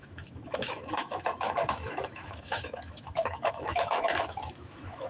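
Irregular light clicks and taps of utensils and cup lids being handled while eating, coming in clusters and thinning out near the end.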